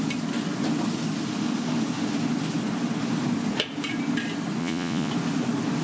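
Steady low rush from a commercial wok range, with a few sharp clinks of a steel ladle striking the carbon-steel wok as vegetables are stirred.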